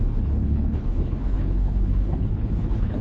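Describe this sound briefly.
Vehicle engine running and tyres rumbling over a rough, rutted dirt track, heard from inside the cab as a loud, steady, low rumble.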